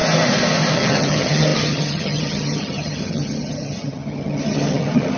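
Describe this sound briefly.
RegioJet passenger train pulling into a station and rolling past along the platform.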